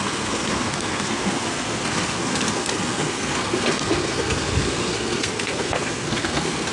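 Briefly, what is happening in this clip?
Dry dog kibble rattling in a plastic slow-feeder bowl as it is carried and lowered.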